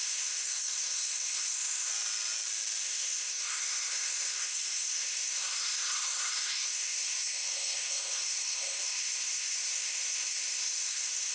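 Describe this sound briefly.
Belt grinder running with a steady high whine while a forged 1080 high-carbon steel knife blank is ground against the belt, the grinding noise swelling with each pass of the blade as the profile is cleaned up.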